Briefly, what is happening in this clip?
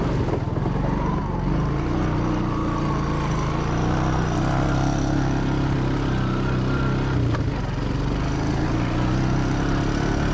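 Three-wheeler ATV's small engine running while being ridden, its pitch rising and falling with the throttle.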